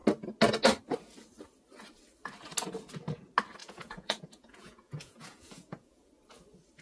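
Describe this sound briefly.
Hard plastic clicks and knocks as the Philips coffee machine's brew group is pushed into its housing.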